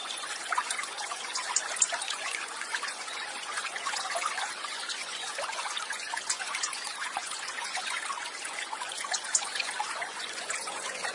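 Water trickling and sloshing around a camera held just under the surface, full of small crackles and ticks.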